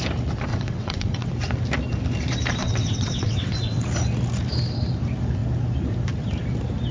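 Scattered clicks and rustles of a hand handling a plastic plant tag caught in bird netting, over a steady low hum. A few faint, short bird chirps come in from about two seconds in.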